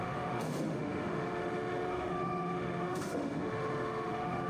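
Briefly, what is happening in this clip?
Putzmeister truck-mounted concrete pump running, its engine and hydraulic pump holding a steady drone.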